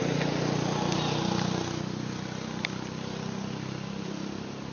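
A motor vehicle engine running nearby, loudest for the first two seconds and then fading away, with a single sharp click about three seconds in.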